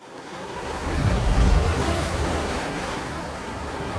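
Ocean water ambience: a steady rushing wash over a deep low rumble, fading in at the very start and swelling about one and a half seconds in.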